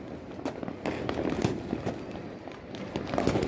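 Many fireworks and firecrackers going off at once: sharp, irregular cracks and bangs, a few a second, over a continuous crackle.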